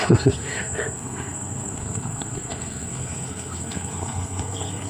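Steady high-pitched drone of insects such as crickets over a faint low hum, with a short falling call about a quarter second in and a few faint chirps just after.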